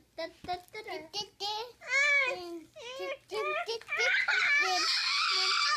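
A toddler girl's high-pitched babbling and short calls, rising into loud, excited squealing over the last couple of seconds.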